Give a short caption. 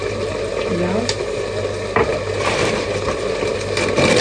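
Chicken pieces frying in a lidded frying pan, a steady sizzle.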